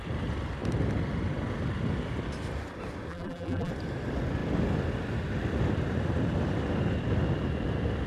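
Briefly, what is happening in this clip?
Motorcycle on the move, heard from the rider's camera: the engine running under a steady rush of wind and road noise.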